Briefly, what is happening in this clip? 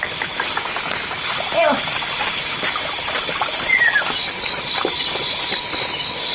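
Crickets chirping steadily in repeating pulses, with scattered sharp clicks and knocks over them.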